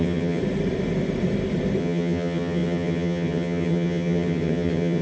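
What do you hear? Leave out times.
Lampworking bench torch flame burning steadily with a low, even rushing noise while clear borosilicate glass is worked in it.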